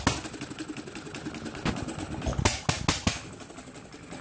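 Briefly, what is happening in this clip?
Homemade inverted vertical, air-cooled hit-and-miss engine with a Briggs crankshaft and brass flywheels, running.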